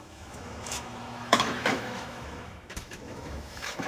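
A baking sheet and oven door being handled: one sharp clunk about one and a half seconds in, with a few lighter knocks and clicks around it.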